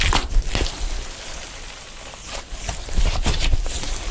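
Hands squeezing and kneading a lump of fluffy slime: soft squelches with sharp crackling pops as trapped air pockets burst. The pops come in clusters near the start and again about two and a half to three and a half seconds in.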